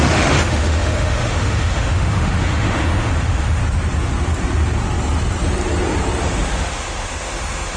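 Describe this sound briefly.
Boeing 737-800 jet engines at takeoff power: a steady, loud roar with a deep rumble as the airliner accelerates down a wet runway and lifts off.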